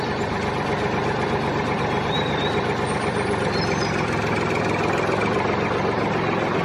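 Tractor engine running steadily at a low idle-like pace, loud and even throughout; a rising sweep sounds near the end.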